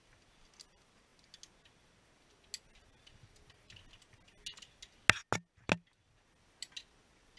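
Handling noise of rope access gear: scattered light clicks of carabiners and hardware. Three louder sharp knocks come close together about five seconds in.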